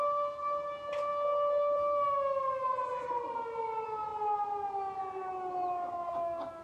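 A motor-driven siren sounds one long steady tone, then winds down slowly in pitch from about one and a half seconds in.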